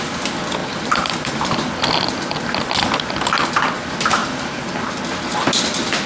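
Vizsla puppies feeding from a shared metal bowl: irregular clicks and knocks of mouths and paws against the bowl, with the loudest knock about two and a half seconds in.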